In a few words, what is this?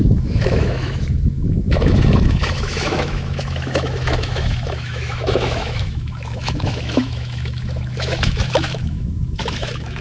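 water splashing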